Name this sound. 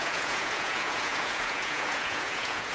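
audience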